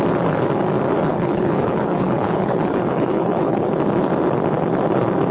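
Space shuttle Endeavour's two solid rocket boosters and three main engines during ascent: a loud, steady rushing noise that does not let up, as the vehicle passes through the maximum-pressure phase of flight.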